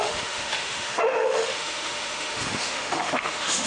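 Dogs barking in a room, one short bark about a second in and a few quicker yips and barks near the end.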